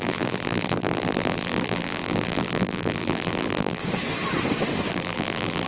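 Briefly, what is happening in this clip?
A moving passenger train, the Coimbatore–Madurai Intercity Express: a steady, loud rush of wheels running on the rails.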